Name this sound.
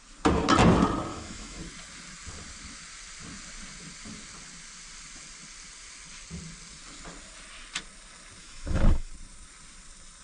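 water pouring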